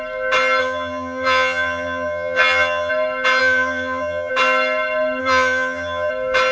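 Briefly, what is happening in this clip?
Bronze Eijsbouts church bell cast in 1948 (770 mm across, 290 kg, tuned to C), swung and rung.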